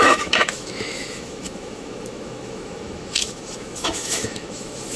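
Shrink-wrap and tape packaging around a rolled canvas being handled: a sharp snap, about half a second of crinkling plastic, then a few isolated clicks and a soft rustle.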